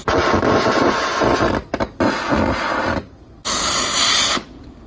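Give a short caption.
Hissing of escaping gas or air in several bursts.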